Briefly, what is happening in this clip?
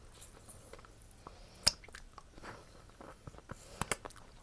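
Close-miked chewing and biting of chicken curry and rice eaten by hand: mouth sounds and many sharp clicks.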